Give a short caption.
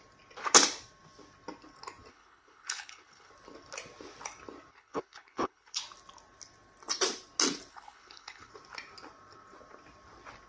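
Close-miked eating sounds of a person chewing pounded yam fufu dipped in okra stew.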